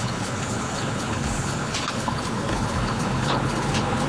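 Car running and rolling through a left turn, heard from inside the cabin as a steady low engine and road hum, with one sharp click about one and a half seconds in.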